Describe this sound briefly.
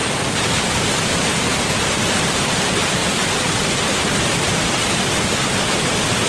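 Waterfall cascading down a rock face into a pool, a steady, unbroken rush of falling water.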